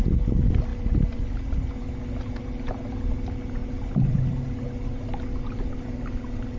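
A boat motor hums steadily while trolling, with low water and wind noise on the boat. One sharp knock about four seconds in.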